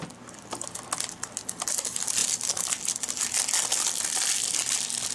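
Clear plastic shrink wrap being peeled off a Blu-ray case: scattered faint ticks at first, then steady crinkling of the plastic from about one and a half seconds in.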